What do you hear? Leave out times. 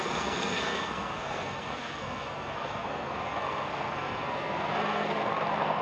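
AH-64 Apache attack helicopters flying close by: loud, steady rotor and twin-turboshaft engine noise with a rapid rotor beat.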